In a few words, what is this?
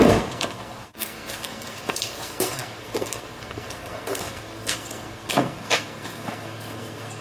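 car door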